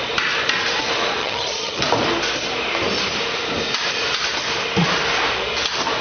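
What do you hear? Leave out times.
Pneumatic staple gun firing staples into wooden stretcher bars in quick runs of sharp shots, over a steady background hiss with a faint hum.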